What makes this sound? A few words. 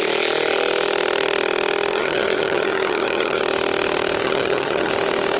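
go-kart engine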